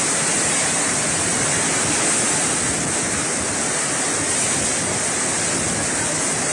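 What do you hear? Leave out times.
Cyclone-force wind and wind-driven rain lashing trees, with wind buffeting the microphone: a loud, steady rush that does not let up.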